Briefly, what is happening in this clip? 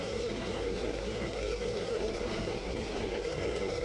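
Motorcycle engine running steadily, its pitch drifting slowly up and down as the revs rise and ease off, over a steady rush of wind and road noise.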